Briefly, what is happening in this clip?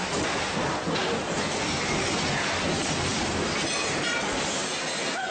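A house shaking in a major earthquake: a loud, continuous rumble with dense rattling and clattering throughout.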